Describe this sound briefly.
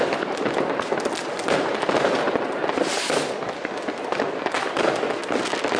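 New Year's Eve fireworks going off all at once: rockets and firecrackers in a dense, unbroken stream of bangs and crackles.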